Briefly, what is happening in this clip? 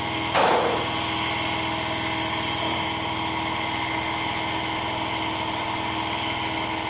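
Electric motor spinning a wooden disc of magnets inside a copper tube coil, running with a steady hum under the eddy-current braking load.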